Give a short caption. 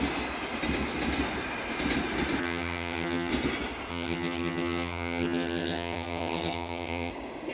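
Long passenger train hauled by an EP2K electric locomotive approaching and passing at speed.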